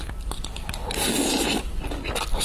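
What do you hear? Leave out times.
Close-miked eating sounds from a lapel microphone: a person crunching and chewing mouthfuls of egg fried rice with diced vegetables, with many sharp crisp clicks and a couple of longer, louder crunches.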